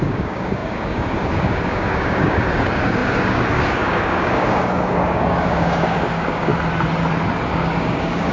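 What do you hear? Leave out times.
City street traffic with a battery-powered streetcar and articulated electric trolleybuses rolling past.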